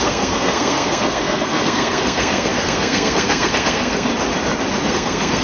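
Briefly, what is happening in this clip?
Mixed freight cars (covered hoppers, boxcars, tank cars) rolling past: a loud, steady rumble of steel wheels on rail, with a continual clickety-clack as the wheels cross the rail joints.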